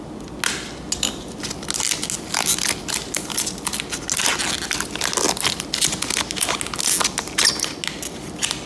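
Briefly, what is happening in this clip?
A foil trading-card pack being torn open and crinkled by hand.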